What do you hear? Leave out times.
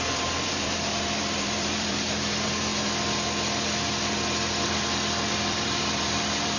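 D&S Quicksilver touchless car-wash gantry running: a steady machine hum with water spraying.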